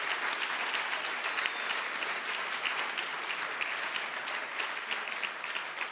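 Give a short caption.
Audience applauding.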